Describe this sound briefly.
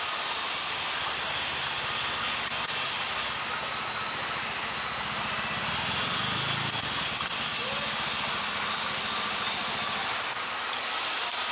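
Steady outdoor ambient hiss in a garden, with faint high steady tones that come and go and a few soft clicks.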